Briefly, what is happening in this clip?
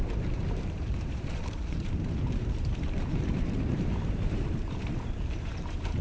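Steady wind rumble on the bike-mounted camera's microphone, mixed with tyre roll and the rattle of a Calibre Bossnut mountain bike running at about 17 mph over a dirt track.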